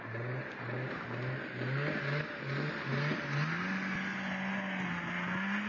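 Snowmobile engine running as the machine drives past, with the hiss of its track on the snow. Its note wavers at a low pitch at first, then climbs about three and a half seconds in as it speeds up, and holds there.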